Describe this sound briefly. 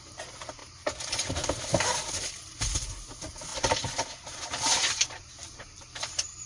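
Cardboard filter box being opened by hand. A few faint clicks come first.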